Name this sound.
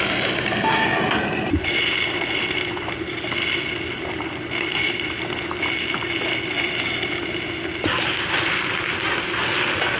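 grilling meat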